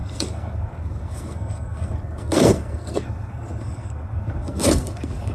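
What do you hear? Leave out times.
A few short, sharp scrapes and crunches of snow.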